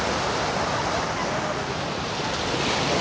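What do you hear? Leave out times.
Sea surf at high tide breaking and washing over a rock revetment.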